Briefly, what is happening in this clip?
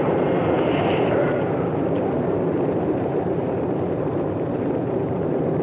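Saturn V rocket engines at liftoff: a steady, deep rumble of noise that slowly fades.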